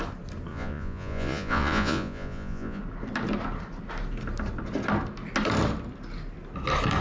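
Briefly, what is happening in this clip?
Irregular knocks, clicks and rustles of a fishing rod, reel and line spooler being handled.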